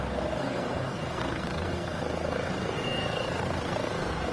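A Eurocopter EC135 air-ambulance helicopter lifting off into a low hover, its rotors and twin turbines running at full power. Steady rotor noise with a low pulse and a thin, steady turbine whine over it.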